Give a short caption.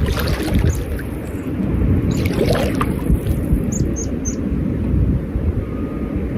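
Waders stirring shallow pond water.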